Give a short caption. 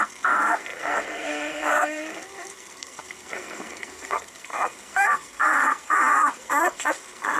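A litter of nine-day-old Border Collie puppies squeaking and whimpering.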